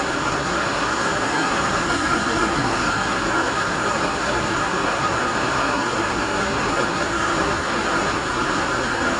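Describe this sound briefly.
Sky Cruiser 2400 model plane's motor and propeller running steadily in flight, heard through its onboard camera as a constant whine over rushing air.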